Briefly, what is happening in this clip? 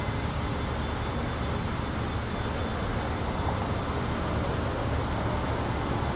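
Steady outdoor background noise.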